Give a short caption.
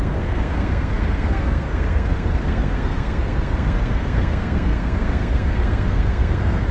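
Steady road noise from a car driving through city traffic: a constant low rumble of engine and tyres.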